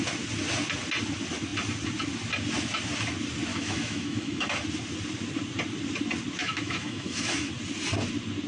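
Kitchen clatter: scattered clinks and knocks of cookware and utensils being handled, the sharpest about a second in and a duller knock near the end, over a steady low hum.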